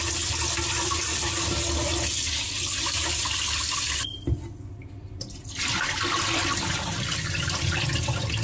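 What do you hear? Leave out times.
Tap water running in a steady stream into a pot of rice in a stainless steel sink while the rice is rinsed by hand.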